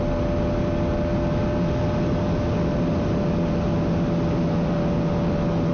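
Bajaj Pulsar NS200's single-cylinder engine running at a steady high speed on a top-speed run, its note held constant under heavy wind rush on the handlebar-mounted microphone.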